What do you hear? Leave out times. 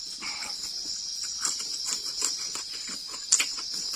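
Crickets chirping steadily behind close-up eating sounds from a man eating fish with bamboo shoots by hand: chewing, lip-smacking and fingers working the food on the plate, many short clicks and smacks.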